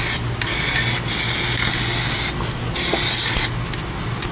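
Aerosol can of black Plasti Dip rubber coating spraying in a few hissing bursts with short breaks between them, dying away near the end.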